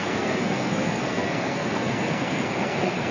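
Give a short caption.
Shallow river water running over and between boulders in small riffles: a steady rush of flowing water.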